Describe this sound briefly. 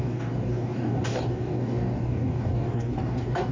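A steady low machine hum with scattered knocks and clunks from a person climbing a stepladder and handling cardboard boxes.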